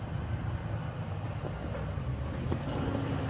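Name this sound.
4x4 vehicle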